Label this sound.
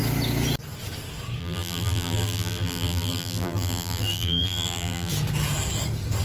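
cage traps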